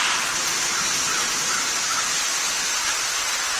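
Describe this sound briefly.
Light rain falling steadily, an even hiss with no thunder heard.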